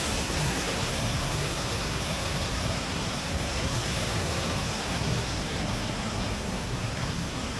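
Steady rushing of water falling over the tiered cascades of the Kuang Si waterfall into the turquoise pools.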